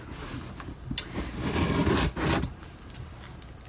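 Scissors cutting through the packing tape on a cardboard shipping box: a short scraping stroke about a second in, then two louder strokes around two seconds in.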